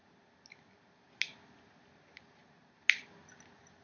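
A handful of short, sharp crackles and clicks from hair being rolled around a cut plastic drinking straw close to the microphone, the loudest about one and two and a half seconds in.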